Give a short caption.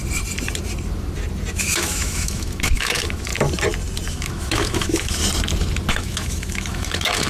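A sun-dried, glitter-coated powder cylinder crushed between bare hands, cracking and crunching as it breaks into chunks and powder.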